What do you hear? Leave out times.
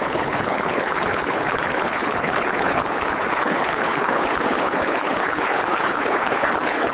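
Large audience applauding steadily in a standing ovation, many hands clapping at once.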